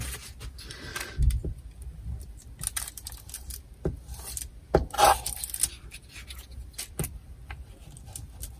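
Glue stick rubbed over paper, faint scratchy strokes with scattered small clicks from handling the stick and the sheet.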